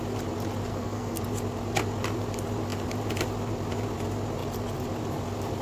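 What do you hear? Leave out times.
A few light clicks of wooden chopsticks against a plastic food box, over a steady low hum.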